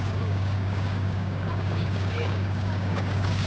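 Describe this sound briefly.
Speedboat engine idling with a steady low hum while water laps and splashes against the hull, with wind on the microphone. A few brief high-pitched cries break in.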